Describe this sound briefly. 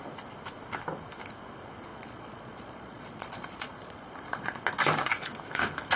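Dry birch bark pieces crackling and scratching as they are handled.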